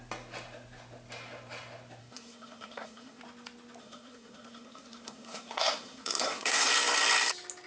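Light clicks and taps of small plywood parts, a wooden dowel and a metal pulley being handled and fitted together. About six and a half seconds in there is a loud rasping burst lasting about a second, as a hand screwdriver drives a small screw into the plywood motor mount.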